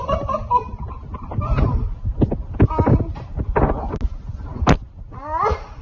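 Voices mixed with low bumps and knocks of a handheld phone being moved, and a sharp click about four and a half seconds in.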